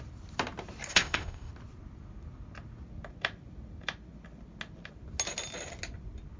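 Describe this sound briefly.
Small screwdrivers being unwrapped from a thin plastic bag: bursts of plastic crinkling and rustling, with sharp metallic clinks and clicks as the tools knock together and are handled.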